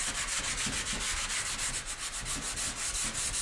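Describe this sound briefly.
Sandpaper, folded and held by hand, scrubbing the primer on a car dash panel in quick back-and-forth strokes.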